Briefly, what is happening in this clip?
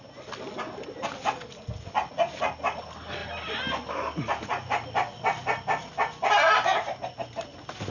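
Free-range kampung chickens (KUB × Bangkok crossbreds) clucking and calling around the coop.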